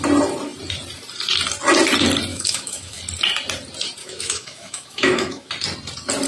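Potato cutlets frying in hot oil in a steel kadhai, bubbling and sizzling, with irregular scrapes and knocks as a slotted spoon lifts them out of the oil.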